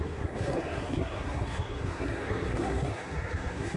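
Electric ducted-fan motor of an RC jet, the Habu STS, whining faintly as it flies by at a distance. The thin whine rises about half a second in and then holds steady, under louder wind rumble on the microphone.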